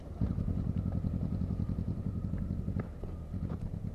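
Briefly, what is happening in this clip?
Flooded motorcycle engine catching during a push start.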